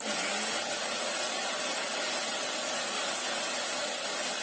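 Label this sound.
blender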